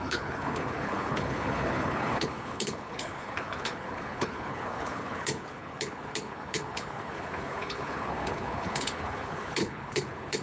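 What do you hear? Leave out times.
Torque wrench clicking as the nuts holding a hub-centric wheel spacer to a car's rear hub are tightened: sharp, irregular metallic clicks, some in quick runs, over a steady background hum.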